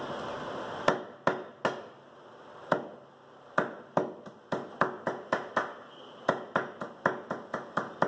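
A heavy meat cleaver chopping boneless chicken on a wooden chopping block, mincing it into keema by hand. A second and a half of steady noise comes first. Then come separate strikes that speed up into a quick, regular chopping of about three strikes a second.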